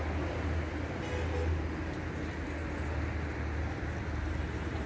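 Steady traffic noise from a busy multi-lane highway below, cars and buses running, with a deep low rumble.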